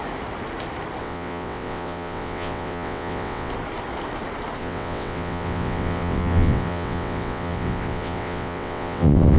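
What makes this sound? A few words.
thunderstorm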